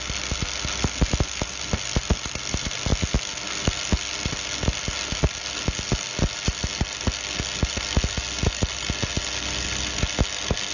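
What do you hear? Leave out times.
Shielded metal arc (stick) welding: the electrode's arc crackles steadily with a dense, irregular run of sharp pops and a constant sizzle.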